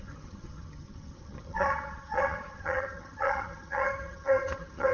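Russian hound baying as it runs a hare. A steady run of about seven barks, roughly two a second, starts a little under two seconds in.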